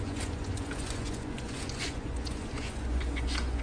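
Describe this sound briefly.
Rustling and handling noises as a puppy is dressed in a fabric dress, with a low rumble and scattered small clicks.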